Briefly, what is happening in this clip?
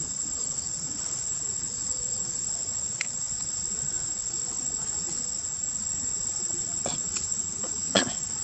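Steady, high-pitched chorus of insects droning without a break.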